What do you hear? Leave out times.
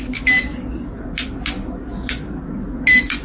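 Key fob buttons clicking as they are pressed again and again, with a dozen or so short high beeps from an Xhorse key programmer as it picks up the fob's radio signal, a sign that the fob is transmitting on its new battery.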